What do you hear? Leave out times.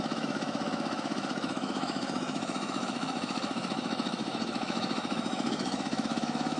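Mini power tiller's engine running steadily as the tiller's rotavator churns through flooded paddy mud, growing louder as the machine comes closer.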